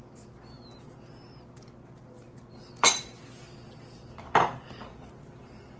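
Two short clinks of a utensil against a serving dish, about a second and a half apart, over a faint steady hum.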